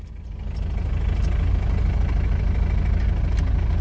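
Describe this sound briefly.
Vehicle engine running with a steady low rumble.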